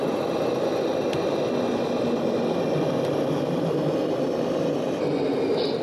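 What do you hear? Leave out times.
Steady engine sound from a radio-controlled Mercedes-Benz Actros heavy-haul model truck crawling slowly with its lowbed trailer, over the constant din of a busy exhibition hall.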